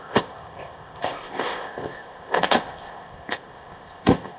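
Screen snapping into a plastic lawn-tractor bagger cover: a few sharp plastic clicks, the two loudest about two and a half seconds in and again about a second and a half later.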